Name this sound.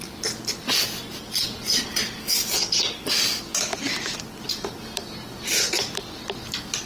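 spoon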